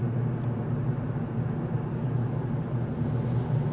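Steady low background rumble with no other events.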